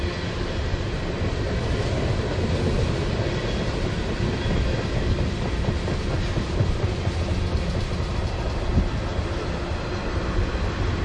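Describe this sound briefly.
Freight train tank cars rolling past: a steady rumble of steel wheels on rail with clickety-clack over the rail joints.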